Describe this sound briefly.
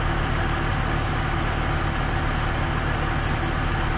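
Idling vehicle engine, a steady low rumble.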